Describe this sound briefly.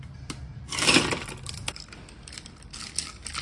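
Water running or pouring in a few bursts.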